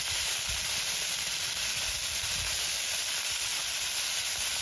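Pieces of pork meat sizzling steadily in oil in a black wok over a wood campfire.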